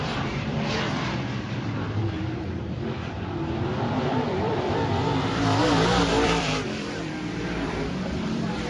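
Dirt-track race car engines running on the track, their pitch rising and falling as they rev through the turns and straights.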